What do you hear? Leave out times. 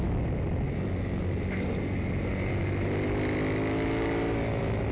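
Motorcycle engine running hard, its pitch climbing and dropping back several times as the rider accelerates and slows through corners, under heavy wind rush on the bike-mounted microphone.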